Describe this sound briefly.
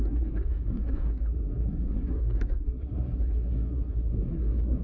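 Steady low rumble of wind on the camera's microphone during a mountain bike ride, with tyre noise and scattered clicks and rattles from the bike over a gravel track.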